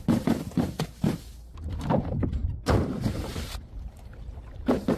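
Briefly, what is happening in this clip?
Objects smashing onto paving one after another.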